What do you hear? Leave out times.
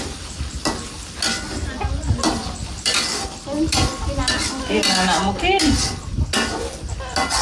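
Metal spatula scraping and knocking against a frying pan as food is stirred, with food sizzling in the pan.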